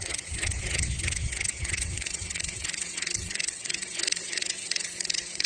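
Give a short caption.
Fishing reel being cranked to retrieve a lure, a steady train of rapid clicks, with a few soft low thumps from the boat.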